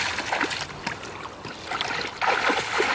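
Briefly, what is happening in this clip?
Shallow river water splashing and sloshing irregularly around a person wading knee-deep while hauling in a fishing line.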